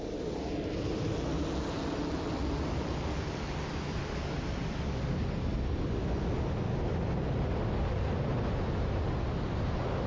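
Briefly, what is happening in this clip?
Aircraft engine and slipstream noise at an open jump-plane door.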